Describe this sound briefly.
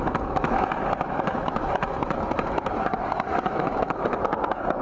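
Skateboard wheels rolling on concrete: a steady rumble run through with frequent sharp clicks.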